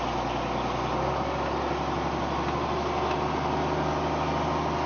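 Diesel engine of a farm vehicle running steadily under way, heard from inside its cab; the engine note shifts slightly about a second in.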